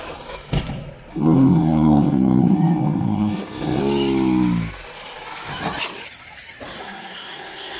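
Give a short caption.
Electric RC cars driving on a dirt track, their motors whining as they rev up and down. The sound changes abruptly at a couple of cuts.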